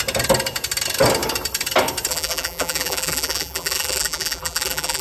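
A ratcheting hand winch being cranked to lift a boat lift, giving a fast, even run of clicks from its pawl. Two louder metal knocks come about one and two seconds in.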